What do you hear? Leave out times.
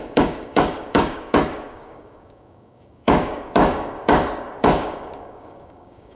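Hammer driving nails into a log cabin's wooden roof: four quick blows, a pause.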